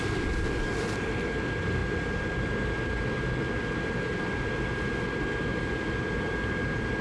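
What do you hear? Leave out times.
Electric blower fan of an inflatable lawn decoration running steadily.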